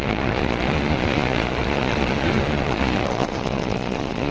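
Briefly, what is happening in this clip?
Loud, steady rush of airflow buffeting a microphone mounted on a hang glider in flight, swelling and easing slightly.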